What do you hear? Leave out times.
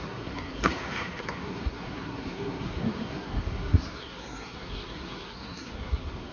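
A hooked carp splashing and thrashing at the surface while it is played in close to the bank. There are three short splashes.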